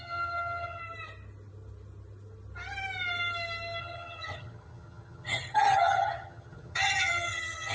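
Tabby cat meowing in long, drawn-out calls, each held for over a second, with a brief louder sound between the last two.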